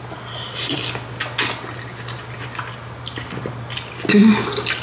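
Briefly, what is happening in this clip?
Close mouth sounds of a person eating pho.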